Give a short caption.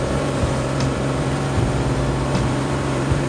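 Boat engine running steadily at cruising speed, heard from on board the boat.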